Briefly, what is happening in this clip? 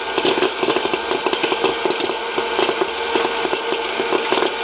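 Hot-air popcorn popper running: a steady whir from its fan motor, over a dense stream of clicks as kernels pop and popped corn rattles around the chamber and out through the chute.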